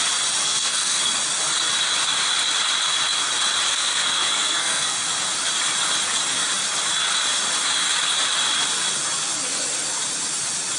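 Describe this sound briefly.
Glass-bottle production line running: conveyor machinery gives a steady hiss with a constant high whine, and louder surges of noise come and go several times.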